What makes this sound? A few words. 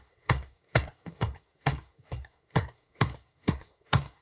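shock pump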